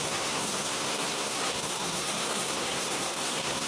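Steady rain falling, an even hiss of rain with no single drops standing out.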